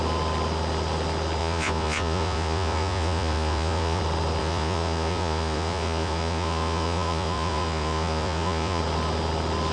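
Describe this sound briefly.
Steady drone of a Cessna 172N's four-cylinder Lycoming piston engine and propeller in cruise, heard inside the cabin.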